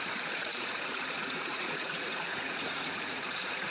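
A steady, even rushing noise, like running water, with nothing else standing out.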